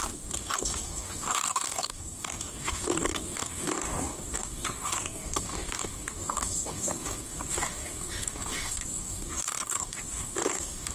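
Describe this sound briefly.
A person crunching and chewing raw crab close to the microphone, the shell cracking between the teeth and as the fingers pull it apart, in irregular crisp snaps with a few louder cracks.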